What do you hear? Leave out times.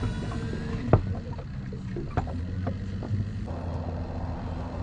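A cast with a fishing rod.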